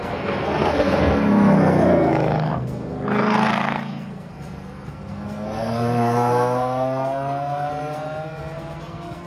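A string of cars driving past one after another. The first sweeps by loudly about one and a half seconds in, its engine note falling as it passes, and another surges briefly about three and a half seconds in. Then the next group, led by an E46 BMW M3 convertible, accelerates past with a steadily rising engine note that fades near the end.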